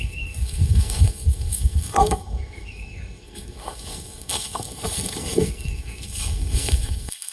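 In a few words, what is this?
wood knocks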